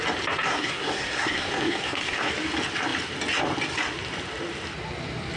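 Metal spatula scraping and stirring crushed onions frying in mustard oil in a metal kadhai, over a steady sizzle. The stirring strokes come irregularly and stop about three and a half seconds in, leaving the sizzle.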